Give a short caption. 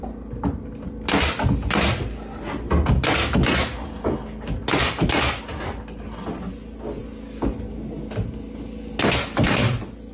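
DeWalt battery-powered cordless nailer driving nails into cedar countertop boards.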